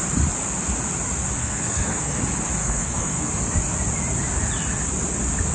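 Steady, high-pitched insect chorus at dusk, a continuous unbroken buzz, over a low background rumble.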